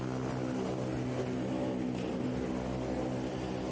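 Engine of a nearby motor vehicle running with a steady drone, over a low rumble.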